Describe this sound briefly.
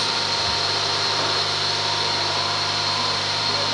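Steady hum and whir of an electric machine tool's motor running, with no change in pitch or load.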